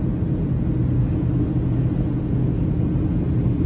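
Steady cabin noise of a jet airliner in flight on its descent: engine and airflow drone, an even low hum that does not change.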